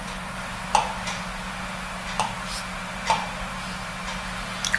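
About five faint, sharp clicks at uneven spacing, a second or so apart, over a steady low electrical hum in a quiet room.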